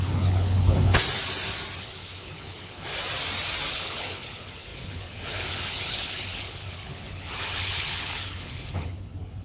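C11 steam tank locomotive moving slowly past, blowing steam from around its cylinders in four hissing bursts about two seconds apart. A steady low hum stops with a sharp crack about a second in.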